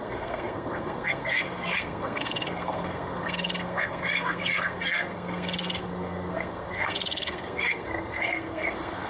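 Animal calls at a pond: many short chirps falling in pitch, and two buzzy trills of about a second each, one near the middle and one near the end.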